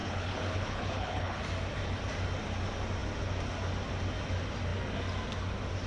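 Steady low mechanical hum over a constant wash of background noise, typical of machinery running in a large work hall. There are no distinct cutting or chopping sounds, only a faint tick or two.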